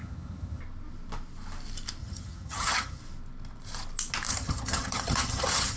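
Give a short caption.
Plastic shrink wrap crinkling and tearing as a hockey card box is unwrapped and opened.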